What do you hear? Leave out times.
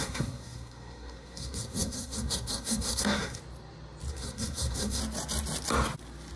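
A serrated knife sawing through the tough skin of a whole pineapple in quick rasping strokes, with a few sharp knocks on the table as the blade cuts through.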